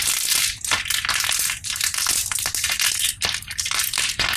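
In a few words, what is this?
clay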